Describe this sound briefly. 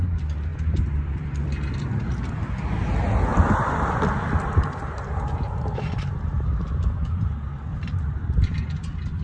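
A bicycle ride heard through a phone clamped to the handlebars: wind rumble on the microphone with scattered knocks and rattles as the mount shakes over bumps in the sidewalk.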